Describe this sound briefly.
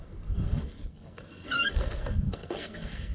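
Fillet knife slicing a redfish fillet off its skin on a plastic table: irregular scraping, rubbing and knocks.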